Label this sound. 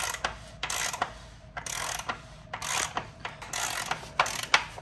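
ratchet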